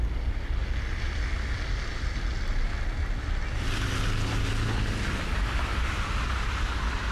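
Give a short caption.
Outdoor ambience in a snowy park: a steady low rumble.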